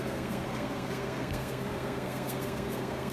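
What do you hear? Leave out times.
Hands rolling sticky whole-barley bread dough into balls: faint, irregular soft squishing and small clicks, over a steady low hum.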